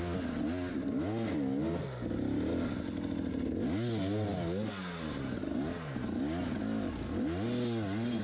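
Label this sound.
dirt bike engine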